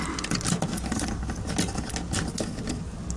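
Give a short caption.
Plastic parts of a Transformers Cybertron Soundwave figure clicking and rattling as it is handled and its joints adjusted: a string of small, irregular clicks.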